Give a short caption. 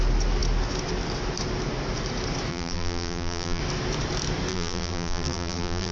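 Origami paper crinkling and rustling as it is folded and creased by hand: scattered small, crisp clicks at irregular intervals over a steady hiss.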